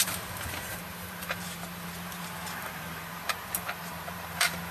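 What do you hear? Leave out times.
Paper rustling and crinkling as small pieces of paper are handled and pressed down by hand.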